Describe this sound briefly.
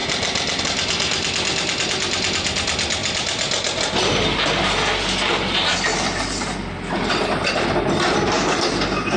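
Hydraulic breaker on a CAT backhoe loader's arm hammering concrete and brick walls in rapid, steady blows, over the backhoe's diesel engine running.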